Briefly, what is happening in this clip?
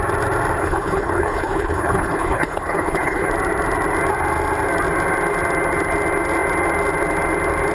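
Suzuki V-Strom DL1000's V-twin engine running steadily under way, heard through heavy wind and road noise on a bike-mounted camera. The engine note rises and falls slightly a few times.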